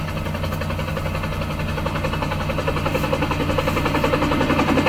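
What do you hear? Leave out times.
Instrumental beat.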